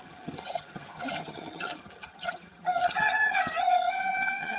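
Goat milk squirting by hand into a metal pot, soft hissing spurts. About three seconds in, a rooster crows: a few wavering notes, then one long held note that falls away at the end. The crow is the loudest sound.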